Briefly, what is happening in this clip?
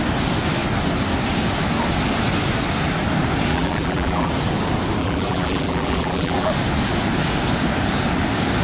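Flood-swollen river rushing steadily: a continuous, loud wash of fast-moving water.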